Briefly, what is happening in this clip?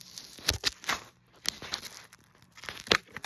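Irregular crackling, scraping and rustling of handling close to a phone's microphone.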